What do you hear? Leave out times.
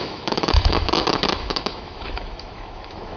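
Aerial fireworks bursting.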